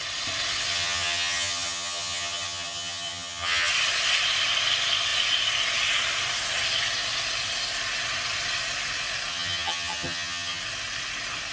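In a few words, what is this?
frying chicken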